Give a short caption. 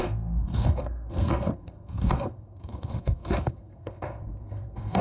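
Tempeh rubbed against a stainless steel box grater.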